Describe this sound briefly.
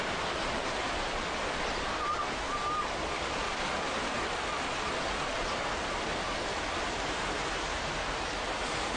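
Ocean surf washing steadily, swelling and easing gently.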